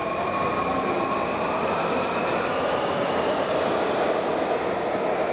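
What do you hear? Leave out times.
Washington Metro train pulling out of an underground station: its motor whine rises in pitch as it gathers speed, over the running noise of wheels on rail.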